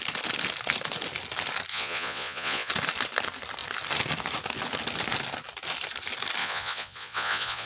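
Clear plastic zip-lock bags crinkling and rustling continuously as they are handled and something is packed back into one, a dense crackle of small clicks that stops just before the end.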